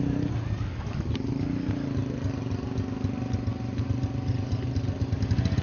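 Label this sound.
motorcycle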